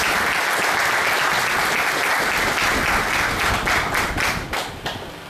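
A small group of people applauding steadily, thinning to a few scattered claps and dying away near the end.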